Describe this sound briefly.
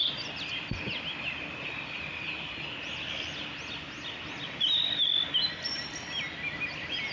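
Male blue-and-white flycatcher singing.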